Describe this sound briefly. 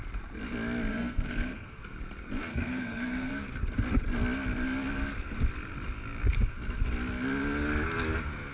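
Dirt bike engine revving up and down as it rides a rough trail, with knocks and clatter from the bumps.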